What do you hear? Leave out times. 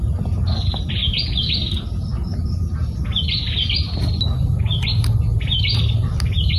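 A small bird chirping repeatedly.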